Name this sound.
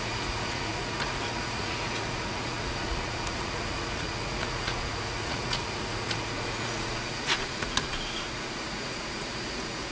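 room hum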